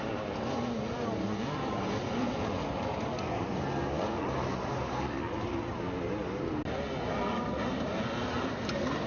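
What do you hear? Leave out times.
Sidecar motocross outfits racing, their engines revving up and down over and over as they pass and accelerate out of corners.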